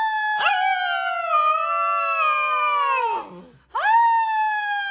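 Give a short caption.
Husky puppy howling.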